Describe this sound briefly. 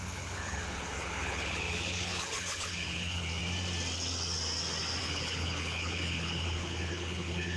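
Diesel trucks and buses passing close by, engines running steadily with a stretch where the engine note rises and falls as a vehicle goes past.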